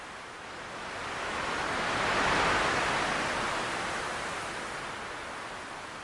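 A steady rushing noise that swells to a peak about two and a half seconds in, then slowly fades.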